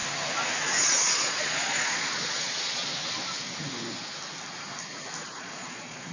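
Heavy rain pouring onto a flooded road, with a car's tyres hissing through the standing water, loudest about a second in. The rain's hiss then slowly eases.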